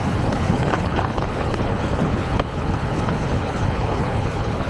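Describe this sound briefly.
Steady wind rush and road noise from a moving motor scooter, the wind buffeting the microphone over the scooter's running.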